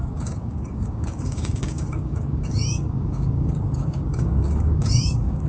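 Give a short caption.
Light irregular clicks and rustling of a fine bird-trapping net being handled and pegged down by hand, over a low rumble.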